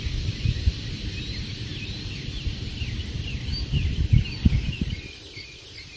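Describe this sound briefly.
Small birds chirping over and over, many short quick notes.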